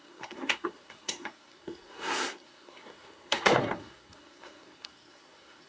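An interior closet door being handled and closed. A few light latch clicks about half a second in and a short swish lead to a thud about three and a half seconds in as the door shuts.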